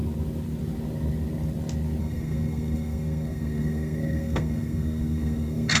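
Small single-cylinder inboard engine of a fishing boat running steadily at idle, a low even hum. Three brief clicks over it, the sharpest near the end.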